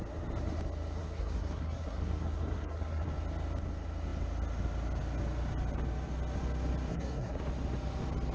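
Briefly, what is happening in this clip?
Motorcycle engine running at road speed, heard from on board, with wind rushing over the microphone.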